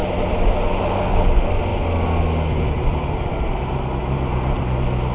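BMW S1000XR's 999 cc inline-four engine running steadily at low revs as the motorcycle rolls slowly in traffic, under a steady hiss of road and wind noise.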